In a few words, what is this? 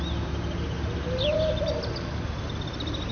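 dove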